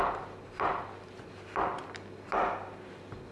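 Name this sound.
kitchen utensil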